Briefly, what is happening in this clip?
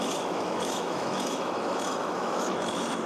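Hand-cranked forge blower being cranked steadily.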